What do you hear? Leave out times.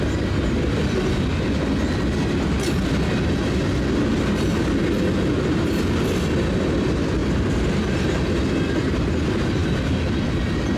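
Union Pacific freight train rolling past: a loud, steady rumble of wheels on the rails, with a few faint brief high clicks.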